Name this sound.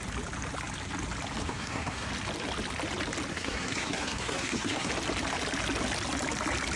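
fountain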